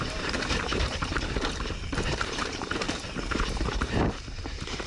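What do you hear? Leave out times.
Mountain bike riding fast down a dirt and rock forest trail: tyres running and crunching over the ground, with frequent knocks and rattles from the bike over roots and stones.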